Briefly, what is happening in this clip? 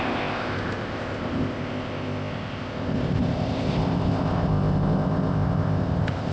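Ocean surf breaking and washing up the beach, mixed with wind buffeting the microphone.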